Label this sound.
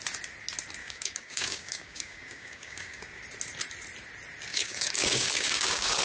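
plastic bag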